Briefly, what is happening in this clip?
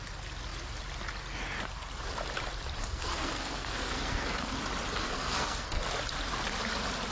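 Water trickling and gurgling at a beaver dam of packed sticks and mud.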